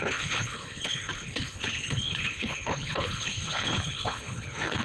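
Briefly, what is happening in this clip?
Rustling and crackling of taro leaves and stalks being handled and trimmed by hand.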